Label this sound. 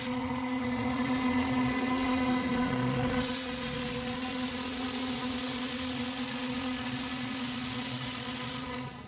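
CNC router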